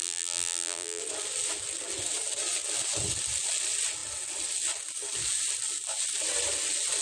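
A spatula stirring and scraping crumbled idli upma in a nonstick pan, over a steady sizzle of frying.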